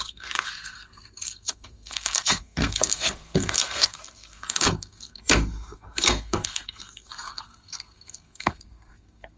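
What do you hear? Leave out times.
Glossy slime being squeezed, kneaded and stretched by hand, giving a dense run of sticky crackling and popping clicks.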